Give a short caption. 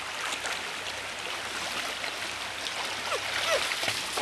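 Shallow stream water sloshing and splashing as people wade through it and rummage in a floating pile of brush with their hands and sticks.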